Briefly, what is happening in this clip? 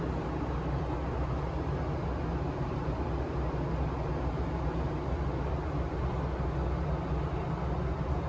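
Steady cabin noise of a Boeing 777-300ER in flight: an even rush of airflow over a low engine drone.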